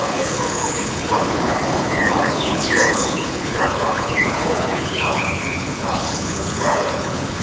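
Distant animal calls recurring every second or so over a steady outdoor background noise.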